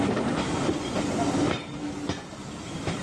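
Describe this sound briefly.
Railway carriage wheels clattering over rail joints as the train runs along, heard through an open carriage window with a rush of air.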